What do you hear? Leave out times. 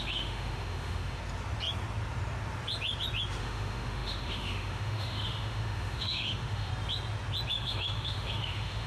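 White-cheeked bulbul calling.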